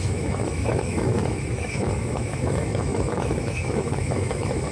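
Thetford Topline 922 two-burner gas hob burning with a steady rush and irregular popping and crackling. Air is still being purged from the newly installed gas line, so the flames are not yet burning clean.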